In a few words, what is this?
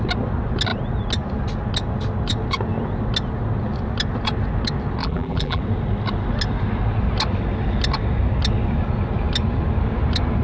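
rumble and clicks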